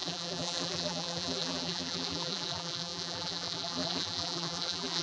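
Steady rushing of flowing river water, an even hiss with no separate splashes.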